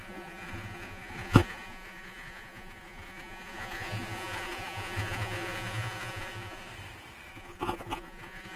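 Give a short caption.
Steady wind rushing over an action camera's microphone in flight under a paraglider, with a faint wavering whistle. A few sharp knocks from handling the camera pole.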